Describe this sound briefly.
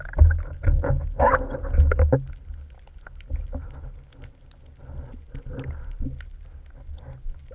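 Muffled low rumble of moving water on a camera held underwater beside a kayak in a strong current.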